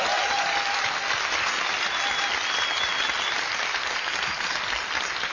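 Theatre audience applauding loudly, a dense steady clapping that swells up at the start and holds.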